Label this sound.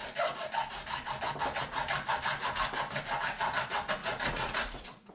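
hacksaw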